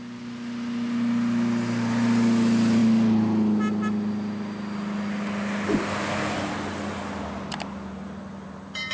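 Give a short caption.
Heavy vehicle engines on a steep mountain road.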